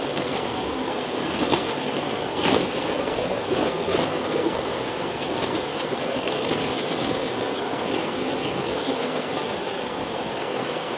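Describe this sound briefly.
Cabin noise on the upper deck of an Alexander Dennis Enviro400 double-decker bus on the move, sped up fourfold: a dense, steady rush with frequent sharp rattles and knocks.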